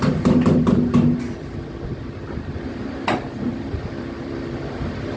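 Workshop clicks and knocks at a wheel balancing machine while a balance weight is fitted to a car wheel: a quick run of sharp taps over a low hum in the first second and a half, then two single knocks, one in the middle and one near the end.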